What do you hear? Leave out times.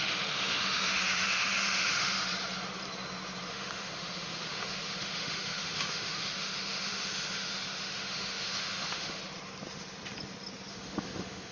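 A vehicle engine runs steadily with a low hum.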